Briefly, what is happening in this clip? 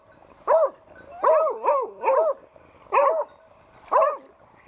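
Beagles baying over a wild boar shot in the river.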